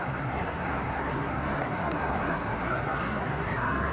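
Steady low rumble of wind buffeting the microphone outdoors, with no distinct event.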